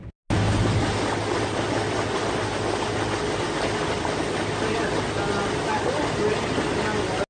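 Steady rush of wind and motor noise from a moving tour boat on the lake, with a low engine hum underneath. It starts abruptly about half a second in and cuts off just before the end.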